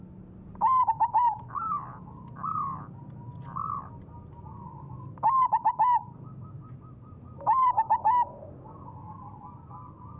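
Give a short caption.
Zebra dove (perkutut) singing.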